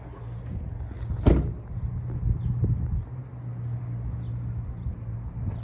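A 2008 Honda Odyssey minivan door shutting with one heavy thump a little under one and a half seconds in, over a steady low hum.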